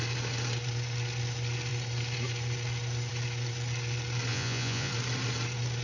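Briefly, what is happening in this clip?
Small metal lathe switched on and running steadily, its motor humming, while a high-speed steel tool turns down a steel pin, which the machinist suspects is slightly hardened.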